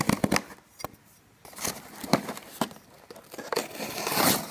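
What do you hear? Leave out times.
A cardboard shipping box being handled and opened by hand: irregular scrapes, a few sharp knocks, and the tearing of packing tape and cardboard flaps, with crinkling of the packed contents as it opens.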